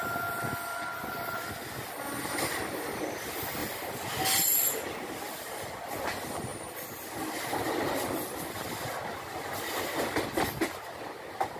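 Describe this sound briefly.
Passenger train running, heard from an open coach window: steady rumble and rattle of the coaches on the track.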